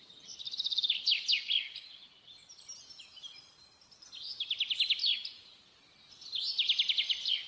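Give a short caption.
A songbird singing.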